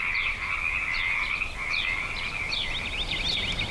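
A chorus of frogs calling by a pond, a steady dense trill, with short falling chirps over it that come quickly one after another from about three seconds in.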